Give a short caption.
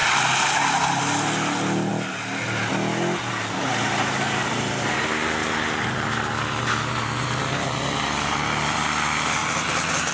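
Rally cars driven hard through tight turns on a tarmac course: engines revving up and dropping back over and over as they accelerate and brake, with tyres squealing.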